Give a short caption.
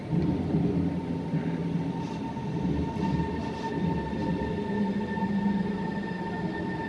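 SMRT C151 electric train running into a station: a rumble from the wheels and car body with a steady electric whine from the traction equipment, several high tones together.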